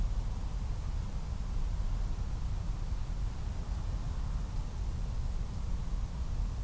02:00 Berlin, Tempelhofer Feld
Deutschland